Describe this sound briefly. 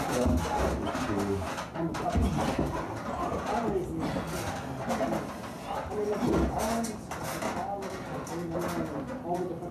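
Low, indistinct men's voices while two men arm wrestle at a table.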